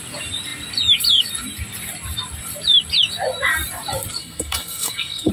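Bird chirps: two pairs of quick, high chirps falling in pitch, about two seconds apart, with faint knocks and rustling underneath.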